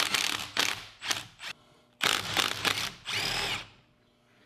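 Milwaukee M12 Fuel cordless impact wrench run in several short rattling bursts as it breaks loose and backs out the 14 mm bolts on a power steering rack's pinion valve housing. A little past three seconds in it ends with a brief whir that rises and falls as the tool spins freely.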